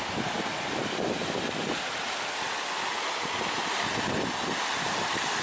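Fountain jets splashing steadily into a pond, with gusts of wind buffeting the microphone.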